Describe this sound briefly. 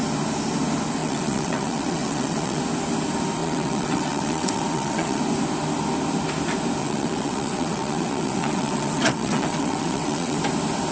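JCB 3DX Super backhoe loaders' diesel engines running steadily under digging load, with a few sharp knocks of the bucket against soil and rock.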